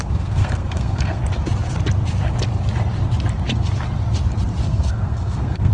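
Footsteps of a person walking on dry ground, an irregular run of short crunches and clicks, over a steady low rumble.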